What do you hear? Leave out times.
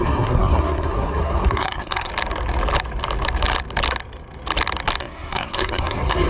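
Riding noise picked up by a camera mounted on a Cannondale bicycle: wind buffeting the microphone and a steady rumble from the tyres on the paved path.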